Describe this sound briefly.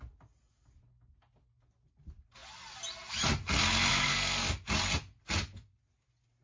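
Power drill driving screws into a camper's shower wall panel.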